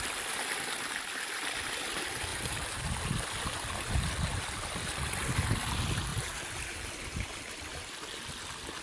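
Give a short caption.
Steady rushing of a stream's flowing water.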